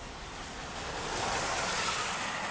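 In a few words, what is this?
steam train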